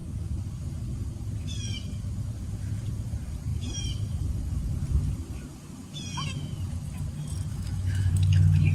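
An animal's short, high, mewing calls, four of them about two seconds apart, over a steady low rumble that grows louder near the end.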